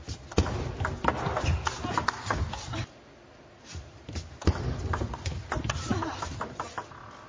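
Table tennis ball clicking sharply off rackets and the table in two short rallies, each mixed with shouts and cheering from players and spectators.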